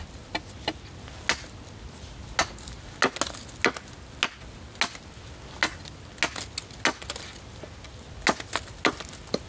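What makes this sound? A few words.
hatchet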